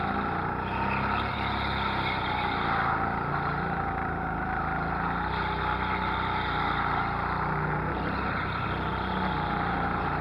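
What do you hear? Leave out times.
Go-kart engine running continuously at the driver's seat.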